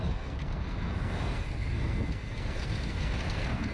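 Mountain bike rolling downhill over a rough dirt trail, with wind buffeting the microphone and a steady run of small rattles and knocks from the bike.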